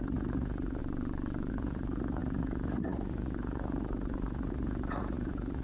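Steady low hum in a pause of a speaker's talk, with a faint short sound about three seconds in.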